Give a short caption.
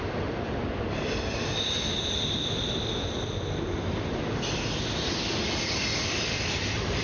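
Long freight train's cars rolling steadily past with a loud rumble, the wheels squealing in bursts.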